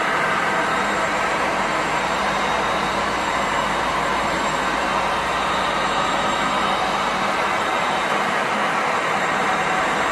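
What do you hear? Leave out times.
Handheld electric heat gun blowing hot air over wet epoxy resin, running steadily as a rushing of air with a faint high whine.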